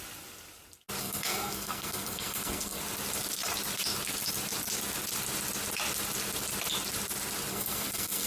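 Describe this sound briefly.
Spring rolls shallow-frying in hot oil in a nonstick frying pan: a steady sizzle with scattered crackles and pops.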